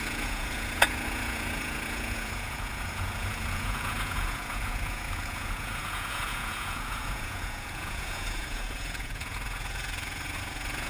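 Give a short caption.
Kawasaki KLR dual-sport motorcycle's single-cylinder engine running steadily over a rocky trail, with wind noise on the helmet microphone.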